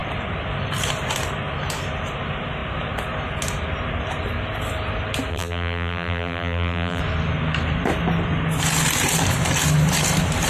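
Tissue paper crinkling and rustling as hands handle a football boot in its shoebox, loudest and densest near the end; scattered light clicks and taps come before it.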